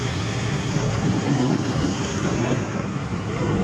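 Motorcycle running at a steady road speed, a continuous low engine hum mixed with road and traffic noise.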